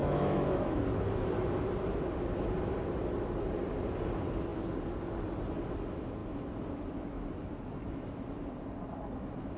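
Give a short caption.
Coyote 5.0 V8 engine of a 1975 Ford F250 heard from inside the cab, first pulling away at low revs.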